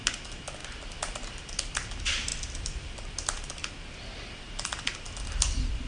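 Typing on a computer keyboard: an irregular run of quick keystrokes with short pauses, as a terminal command is entered.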